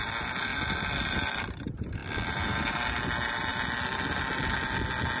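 Conventional fishing reel in free spool, the spool spinning with a steady whirring run as line pays out and the bait sinks. It starts suddenly and breaks off briefly about one and a half seconds in.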